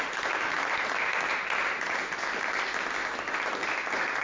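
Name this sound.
audience applause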